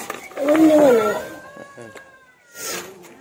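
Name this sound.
cat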